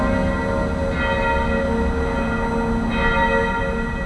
Dlouhá, Praha, Czechia - (95 BI) Distant bells with RF interferences
Binaural recording of some distant bells on Sunday made from Dlouha street.
Recorded with Soundman OKM + Zoom H2n
Praha, Česko